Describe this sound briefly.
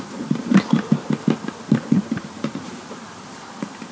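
Hands kneading and pressing play dough flat on a wooden tabletop: soft, irregular thumps and pats, with a few sharper taps.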